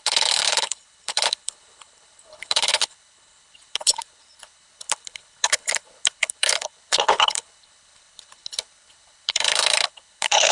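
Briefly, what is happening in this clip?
Intermittent clinks, rattles and scrapes of aluminium brackets and metal tools being handled at a bench vise, in short irregular bursts with quiet gaps between them.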